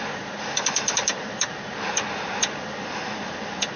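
Small plastic clicks from the 2018 Mercedes CLS's centre-console touchpad and controller being worked through the infotainment menus. A quick run of about six clicks comes about a second in, then single clicks at uneven gaps.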